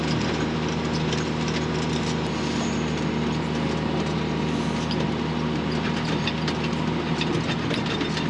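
John Deere tractor engine running steadily under load, heard from inside the cab: an even, constant hum with a few steady low tones and faint scattered clicks.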